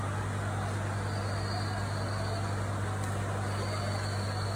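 Fire trucks' engines running steadily: a deep, continuous drone over a constant noisy background.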